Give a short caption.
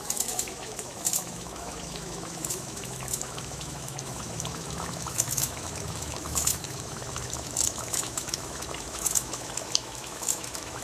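Metal ladle clinking and scraping against a steel kadhai as a chicken curry is stirred, over the steady bubbling sizzle of the curry cooking. Repeated sharp clinks.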